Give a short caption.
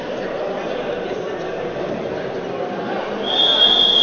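Indistinct chatter of people in a large sports hall.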